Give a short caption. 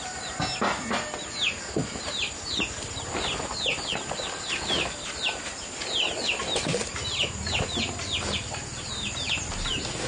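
Farmyard chickens.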